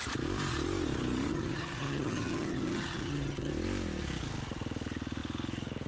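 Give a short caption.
Enduro dirt bike engine revving hard and unevenly under load on a muddy trail climb, its pitch rising and falling with the throttle.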